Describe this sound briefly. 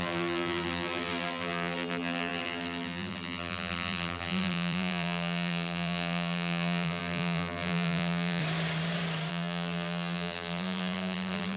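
Turbocharged diesel pulling tractors running at full power under sled load.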